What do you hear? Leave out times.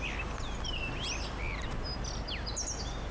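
Male blue rock thrush singing: a run of short phrases of whistled notes sliding up and down, over a steady low rumble of strong wind on the microphone.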